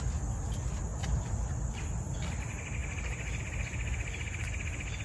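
Footsteps through grass for the first couple of seconds, then an insect starts a steady, fast-pulsing high trill about two and a half seconds in, over a low outdoor rumble.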